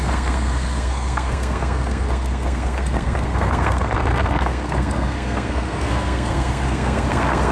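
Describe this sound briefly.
Heavy trucks' diesel engines running as they drive off a car ferry's ramp onto the quay, a steady low rumble with occasional knocks, and wind buffeting the microphone.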